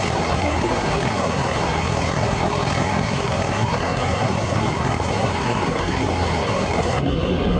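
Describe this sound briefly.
1940 Allis-Chalmers WC tractor's four-cylinder engine running steadily under load as it drives a one-row corn picker through standing corn.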